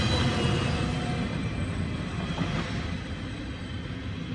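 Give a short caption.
Double-stack intermodal freight cars rolling past.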